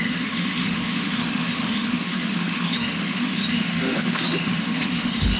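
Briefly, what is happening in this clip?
Birds chirping over a steady low hum.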